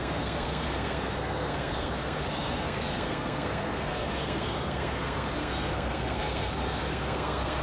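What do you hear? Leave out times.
A large flock of small birds calling overhead: many overlapping short chirps and twitters run on without a break. A steady low hum of city traffic lies beneath them.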